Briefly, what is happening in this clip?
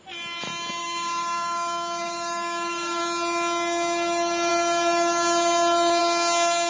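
Howrah Rajdhani Express running through a station at speed, its locomotive horn sounding in long blasts that grow louder as it approaches.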